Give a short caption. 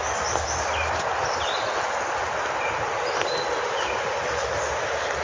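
Outdoor ambience: a steady even background hiss with scattered short, high bird chirps throughout.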